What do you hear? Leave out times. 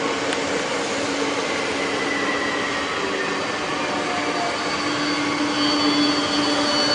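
Double-deck TER electric multiple unit passing close by, with a container freight train rolling past behind it.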